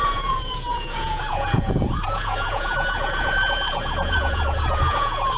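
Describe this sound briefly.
Police car siren in wail mode.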